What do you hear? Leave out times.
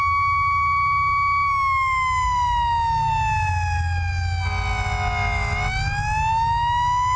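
Fire engine siren wailing.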